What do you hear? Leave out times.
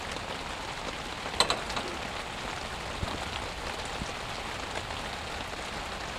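Steady rain, an even hiss throughout. A few sharp clicks and knocks break through it.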